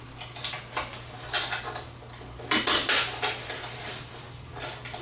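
Metal clinks, clicks and scrapes from a recessed light fixture and a hand tool being handled during wiring, in irregular short bursts, loudest about two and a half seconds in.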